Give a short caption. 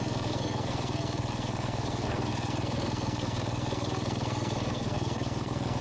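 Cruiser motorcycle engine running steadily at road speed, heard close up from the handlebars.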